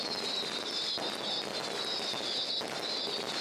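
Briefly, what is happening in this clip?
Fireworks display going at full intensity: dense crackling and rapid bangs with many whistles, each falling in pitch, repeating over and over.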